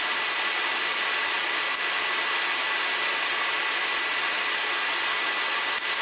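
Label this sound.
hiss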